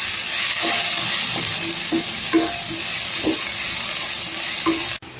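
Chopped vegetables sizzling steadily as they fry in a kadai, stirred with a utensil that knocks against the pan several times. The sizzle cuts off suddenly shortly before the end.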